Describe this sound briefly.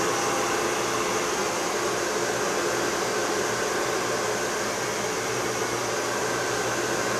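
Handheld hair dryer running steadily while drying long wet hair: a constant rush of air over a low hum.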